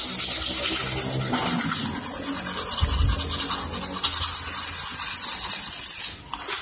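Pencil shading on drawing paper: quick back-and-forth scratching strokes, several a second, with a brief pause near the end.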